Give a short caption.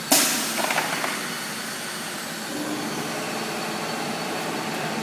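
Vertical four-corner CNC PVC window welding machine working through a cycle: its pneumatic cylinders clack and hiss in bursts as the clamps and welding heads move.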